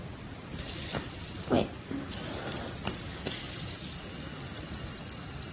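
Gold-coloured fidget spinner handled with a few light clicks, then flicked into a spin about halfway through, its bearing giving a faint, steady high whir.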